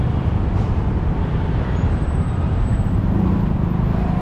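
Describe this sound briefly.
Busy road traffic: a steady rumble of vehicle engines and tyres.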